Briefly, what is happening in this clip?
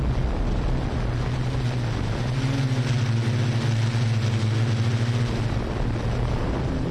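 Yuneec Q500 4K quadcopter's electric motors and propellers, a steady loud drone of a few low pitches that shift slightly, with wind rush on the microphone.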